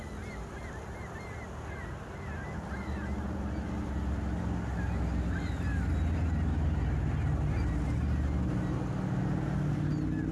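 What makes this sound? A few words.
gull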